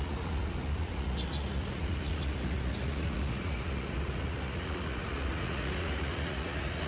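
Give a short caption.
Airbus A330 twin jet engines at takeoff power: a loud, steady, deep rumble as the airliner rolls down the runway and climbs away, slowly fading.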